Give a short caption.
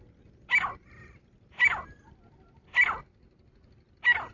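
Grey francolin calling.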